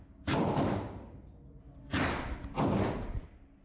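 Gunshots in an indoor shooting range: three shots, about half a second in, about two seconds in, and again just after that, each followed by a long echo off the range.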